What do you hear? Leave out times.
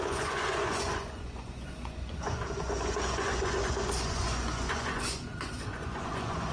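Electric drive motor and gearbox of an RC model tractor whirring as it drives across carpet towing an implement.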